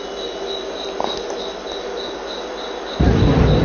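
A cricket chirping steadily: a faint, high-pitched pulse repeating several times a second over low hiss. Near the end it gives way suddenly to louder, low-pitched outdoor rumble.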